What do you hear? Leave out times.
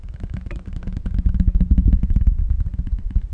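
Fast close-microphone ASMR triggers.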